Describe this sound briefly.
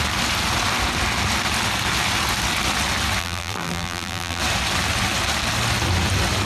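Mixed vegetables (okra, cauliflower, broccoli and onion) sizzling steadily as they fry in a pan.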